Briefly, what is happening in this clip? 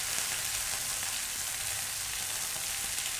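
Boiled potatoes browning in hot oil on a flat griddle: a steady sizzle, with the scrape of a metal utensil against the griddle as they are turned.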